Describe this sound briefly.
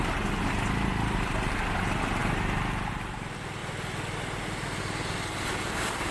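Small motorcycle engine running steadily while a motorcycle-sidecar tricycle wades through floodwater, with a steady splashing and churning of water.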